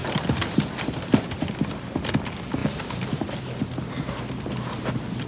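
Irregular footsteps and light knocks on a hard floor, a few a second, over a steady low hum.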